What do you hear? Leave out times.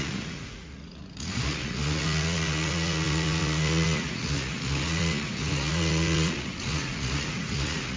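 Chainsaw engine running at high revs while cutting branches.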